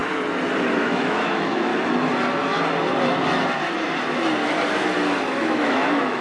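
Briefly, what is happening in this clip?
A field of 410 sprint cars racing on a dirt oval: several open-headered, methanol-burning 410-cubic-inch V8 engines running hard at once. Their overlapping notes rise and fall as the drivers get on and off the throttle.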